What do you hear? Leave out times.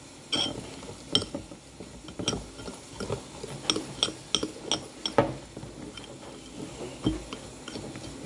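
Metal spoon stirring a thick cornstarch paste in a glass bowl, clinking and scraping against the glass over and over at an uneven pace, each clink ringing briefly.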